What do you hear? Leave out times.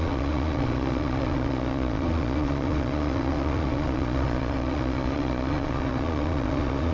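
BMW R1150GS air-cooled boxer-twin engine running steadily while the bike is ridden.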